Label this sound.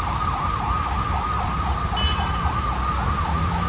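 siren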